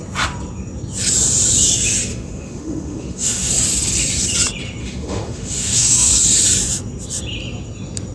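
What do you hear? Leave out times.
Steady background noise with insects chirping in a repeating pattern.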